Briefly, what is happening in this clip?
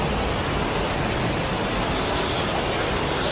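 River water pouring over a weir and rushing across rocks.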